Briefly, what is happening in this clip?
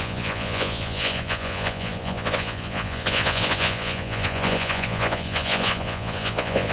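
Hands crushing and crumbling blocks of reformed gym chalk: irregular crisp crunches and crackles over a dry powdery rustle.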